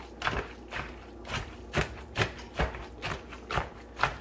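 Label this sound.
food chopper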